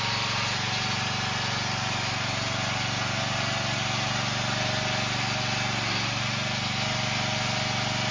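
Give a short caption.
Honda engine of a towable backhoe running steadily, powering the hydraulics as the boom and bucket are worked.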